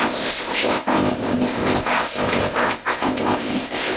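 Hands rubbing and scuffing a vinyl seat cover against the seat foam in a run of short, irregular rustles, as its Velcro strips are worked into place.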